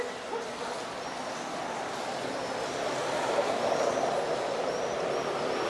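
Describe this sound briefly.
City street ambience.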